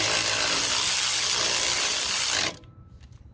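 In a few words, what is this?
power ratchet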